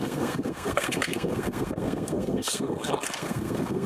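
Wind buffeting the camera microphone in a steady rumble, with a few knocks and scrapes as a carpeted wooden battery-box cover is lifted off.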